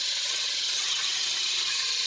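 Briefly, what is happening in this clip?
Angle grinder grinding down welds on a steel car floor pan.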